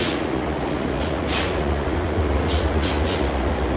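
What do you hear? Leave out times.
Paint booth air-handling fans running with a steady, loud rumble.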